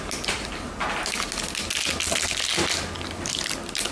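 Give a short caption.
Crinkly toy wrapper crumpling and crackling as a capuchin monkey picks at it with its hands: a string of irregular, sharp crackles.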